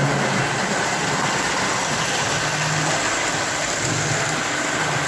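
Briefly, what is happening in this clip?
Model train running on the layout's metal track: a steady rumble of wheels and motor.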